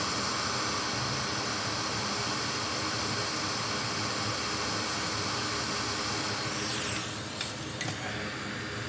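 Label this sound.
hot air station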